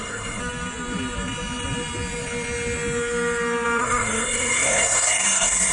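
Motor and propeller of a Zagi RC flying wing in flight, a steady whine that rises in pitch and grows louder about four to five seconds in, as the plane comes in low and climbs.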